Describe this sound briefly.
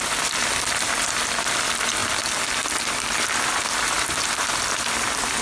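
Aval vadai (flattened-rice fritters) deep-frying in well-heated oil in a pan: a steady crackling sizzle.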